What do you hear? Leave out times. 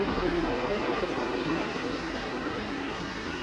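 Jet engines of an Airbus A320neo airliner rolling past on the runway.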